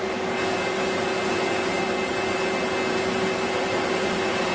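Lollipop production machinery, a batch roller feeding a candy-rope extruder, running steadily: an even mechanical whir with one held low tone.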